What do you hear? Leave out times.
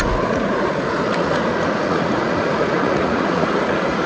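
Steady rush of flowing river water.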